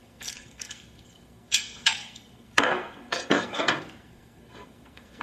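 Perforated metal butterfly cable hanger clanking as it is handled and set on a table: several sharp metallic knocks spread over a few seconds.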